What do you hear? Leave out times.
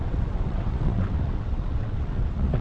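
Car driving over a rough gravel track: a steady low rumble of engine and tyres, with frequent small knocks and rattles from the bumpy surface.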